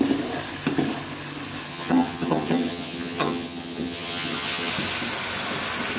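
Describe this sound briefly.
Food sizzling as it fries in a pan.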